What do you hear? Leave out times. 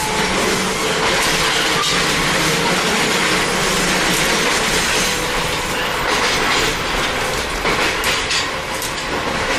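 JR East 719 series electric train running, its wheels clicking over rail joints.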